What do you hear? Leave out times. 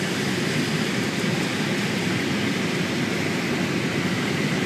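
Steady low rumble and hiss of engines and airflow inside an airliner's cabin in flight, with a few faint clicks.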